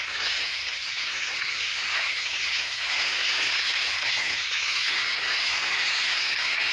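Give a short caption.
Leaves of young maize plants rustling in the wind.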